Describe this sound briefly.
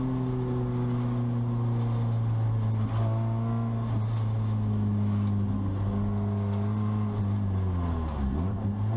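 Spec Miata's four-cylinder engine heard from inside the race car's cabin, running hard under racing load, its pitch climbing and dropping at each gear change.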